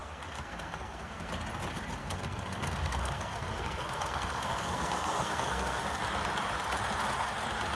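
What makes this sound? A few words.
model train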